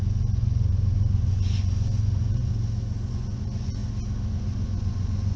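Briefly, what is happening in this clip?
Diesel engines of a BNSF freight train's lead locomotives running as the train approaches: a steady, deep engine drone.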